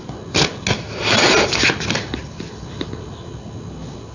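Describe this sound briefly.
A tarot deck being shuffled by hand.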